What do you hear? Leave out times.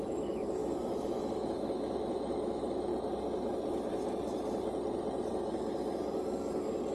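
The hydraulic pump of a scale RC hydraulic excavator runs steadily with a loud, even drone while the long-reach boom lifts and swings the bucket.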